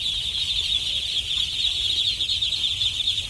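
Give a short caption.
A large flock of 3-day-old ducklings peeping all at once: a dense, continuous chorus of many short, high calls overlapping.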